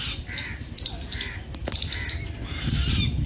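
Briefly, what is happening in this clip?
Many birds chirping and squawking in rapid, overlapping calls.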